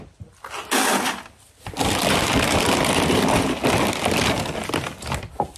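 Dry crinkling, rattling handling noise as horse feed and its bag are worked into a feed bucket. A sudden loud knock comes about a second in, then several seconds of dense crackling.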